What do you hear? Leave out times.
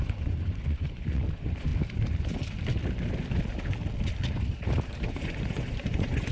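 Mountain bike riding down a rough trail of stones and dry leaves, with tyres crunching over the ground and the bike rattling and knocking over bumps. Wind buffets the microphone throughout.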